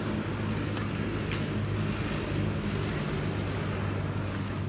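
Steady low hum of an engine running, holding an even pitch throughout.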